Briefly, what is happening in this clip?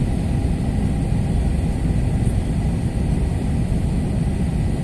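Steady cabin drone inside an Airbus A321-231 in flight: the low roar of its IAE V2500 turbofan engines and the airflow, with no change in level.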